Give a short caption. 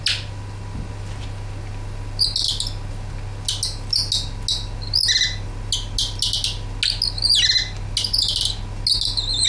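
Caged painted firetail and Gouldian finches calling, many short, high chirps in quick irregular runs, some in close pairs.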